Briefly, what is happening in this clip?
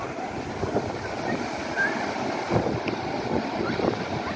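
Ocean surf breaking on a sandy beach, a steady wash of noise, with wind buffeting the microphone in irregular gusts.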